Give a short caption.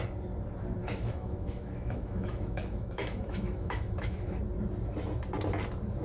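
A spoon stirring frosting in a stainless steel mixing bowl: irregular clicks and scrapes of metal against the bowl.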